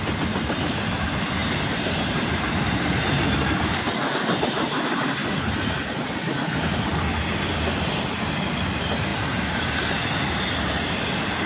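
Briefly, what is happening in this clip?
Double-stack intermodal container cars of a freight train rolling past: steel wheels on the rails give a steady, loud rolling noise that holds even throughout.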